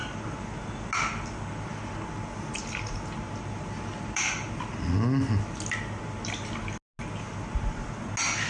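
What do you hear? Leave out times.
Glass dishes clinking four separate times, each a sharp clink with a short ring, over faint room noise.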